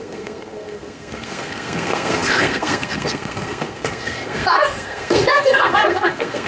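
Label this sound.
laughter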